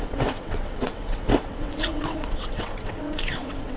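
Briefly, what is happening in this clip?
Close-up eating sounds of biting into and chewing a flaky filled pastry, with many irregular sharp clicks of the crisp crust breaking.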